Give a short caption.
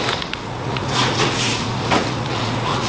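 Soft rubbery scuffing and peeling of a flexible silicone soap mold being worked off a slab of charcoal soap, in short irregular bursts over a steady low hum.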